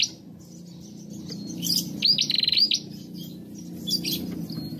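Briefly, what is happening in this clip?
Female ashy tailorbird calling.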